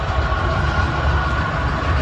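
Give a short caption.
Exhibition-hall ambience: a steady low rumble with a faint murmur of distant voices.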